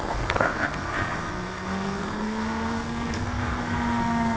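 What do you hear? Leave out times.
The propeller hum of a distant electric RC Cap 232 aerobatic plane, driven by a 1150 kV brushless motor with a 9x4 prop.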